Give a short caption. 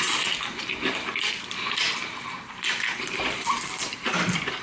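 Close-up eating of crispy fried chicken: wet chewing and smacking with many short crackles and clicks as meat is torn from the bone.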